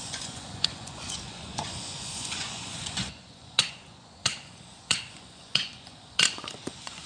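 A campfire crackling, then firewood being split into kindling with about six sharp chopping knocks, roughly two-thirds of a second apart, starting about halfway through.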